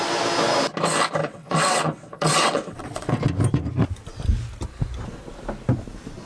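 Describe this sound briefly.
Hand work in a wooden cupboard: a stretch of scraping and rubbing.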